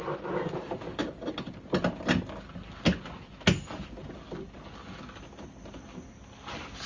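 Clicks and knocks of an air-conditioning manifold gauge hose's quick coupler being pushed onto the low-pressure service port, with the rubber hose being handled. The clicks come scattered and close together in the first half, then thin out.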